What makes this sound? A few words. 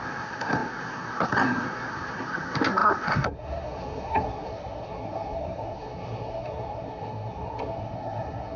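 knocks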